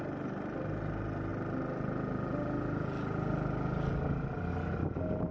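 Steady engine and road noise of a moving vehicle.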